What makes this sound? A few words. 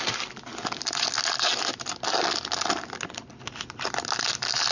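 card pack wrapper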